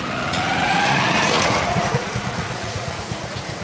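Motorcycle engine pulling away, swelling to its loudest about one and a half seconds in and then fading as it moves off.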